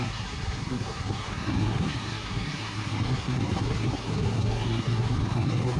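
Scooter engine running at riding speed, with wind buffeting the microphone.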